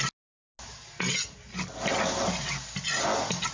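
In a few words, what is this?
wok stir-frying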